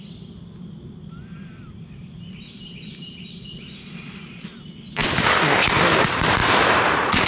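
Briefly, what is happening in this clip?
12-gauge shotgun fire.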